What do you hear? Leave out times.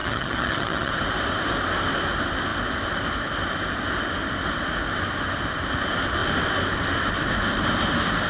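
Steady wind and road noise from a motorcycle cruising at speed, with the engine of a 2013 Triumph Rocket III Touring, a 2.3-litre three-cylinder, running underneath.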